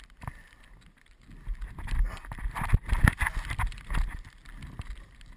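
Snow scraping and crunching under a snowboarder, with irregular knocks and rumble on the head-mounted camera, loudest in the middle.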